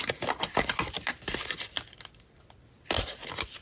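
Cardstock paper strips being handled: crisp rustling and small clicks of paper, a short pause, then one sharp tap a little after three seconds in.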